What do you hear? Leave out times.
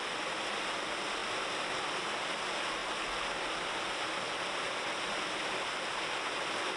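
Water pouring in a wide curtain of streams from a wooden flume bridge into the river below, a loud steady splashing rush.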